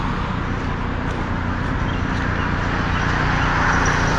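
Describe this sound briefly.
Sur-Ron X electric dirt bike being ridden along city streets: steady wind and tyre noise.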